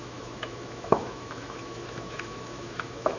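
Hands moving raw, oiled lamb shanks around in a metal roasting pan: faint soft handling noise with a few small clicks and light knocks, the sharpest about half a second in and another near the end.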